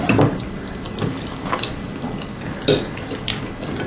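Forks clinking lightly against dinner plates: a few sparse, short taps, with one sharper clink late on.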